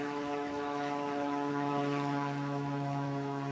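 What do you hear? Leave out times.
Piper Saratoga's single six-cylinder piston engine and propeller running on its departure roll down the runway: a steady drone of unchanging pitch that grows louder throughout as the plane draws nearer.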